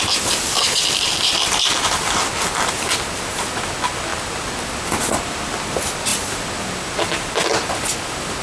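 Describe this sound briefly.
Kittens' claws scratching and scrabbling on cardboard and upholstery as they climb.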